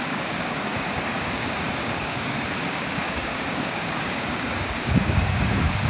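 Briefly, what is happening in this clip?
Shallow mountain creek flowing and splashing through gaps in a low line of stones and debris, a steady hiss of moving water.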